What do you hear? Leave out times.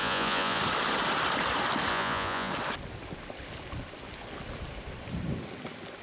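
Muddy flash-flood water rushing and churning past the bank, a loud steady roar of flowing water.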